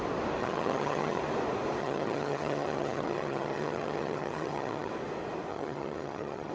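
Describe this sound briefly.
New York City subway train running through the station, a steady loud noise that fades slowly over the whole stretch.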